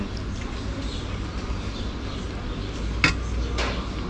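A steady low rumble of background noise, with a short falling hum of a voice at the very start and two sharp clicks a little after three seconds in.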